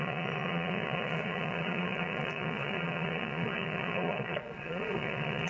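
Single-sideband receiver static: a steady hiss cut off sharply above about 3 kHz from an HF transceiver on 27.590 MHz USB receiving no strong signal. A faint, warbling voice fragment rises out of the noise about four seconds in.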